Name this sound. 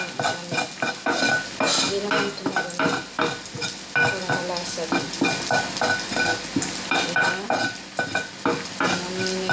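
spatula stirring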